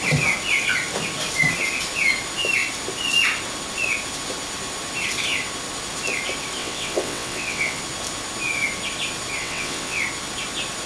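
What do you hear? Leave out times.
Chicken chirping: many short, high peeps in quick runs, with a few soft taps as it pecks at a grape on the floor.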